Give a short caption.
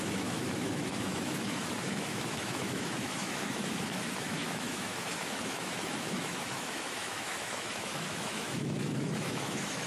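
Steady rain with rolls of thunder.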